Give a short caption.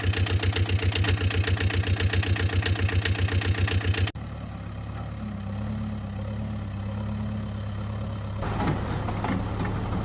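Vehicle engine sounds laid over toy trucks and a toy backhoe loader: an engine idling and running with a fast, even knocking beat. The sound switches abruptly several times.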